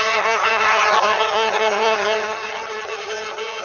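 Buzzing of a flying bee, steady in level with its pitch wavering up and down as it flies, growing fainter near the end.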